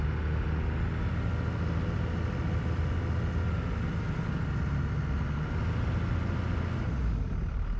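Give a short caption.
Ram 2500 pickup's engine running under load while pushing a snow plow through deep snow, revving up and easing off a few times, with a steady rushing noise underneath.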